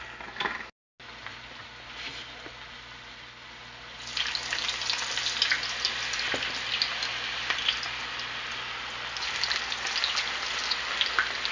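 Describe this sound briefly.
Hot cooking oil sizzling and crackling in a pot as raw cut potato fries go in to deep-fry.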